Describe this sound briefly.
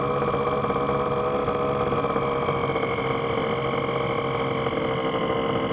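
The engine of a TrueLite ultralight aircraft, running steadily.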